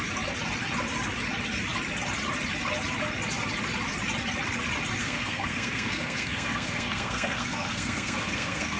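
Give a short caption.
Aquarium filter running: a steady flow of water splashing and trickling into the tank.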